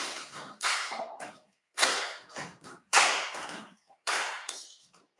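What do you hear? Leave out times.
Group body percussion.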